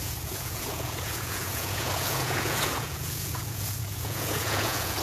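Wind buffeting the microphone in a steady low rumble, over small waves washing onto the shore that swell and fade every second or two.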